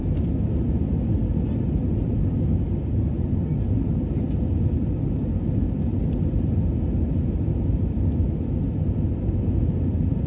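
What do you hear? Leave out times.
Steady, low-pitched cabin noise of an Airbus A321 in flight: its jet engines and the airflow over the fuselage, heard through the cabin from a window seat.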